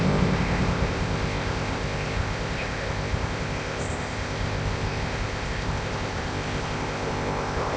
Rue el Oraibi Jilali, Casablanca, Morocco - Hôtel les Saisons - Chambre 610
Bruits de la rue, saisi du 6ème étage. Enregistreur en équilibre sur le balcon.
28 March 2018, 22:30